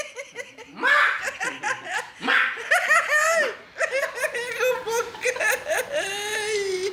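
People laughing loudly in repeated bursts, with excited voices mixed in.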